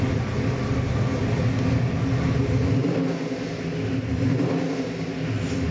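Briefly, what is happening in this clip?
Chrysler 440 V8 with three two-barrel Holley carburetors (six-pack) running steadily on the engine dyno, heard through the dyno cell's window.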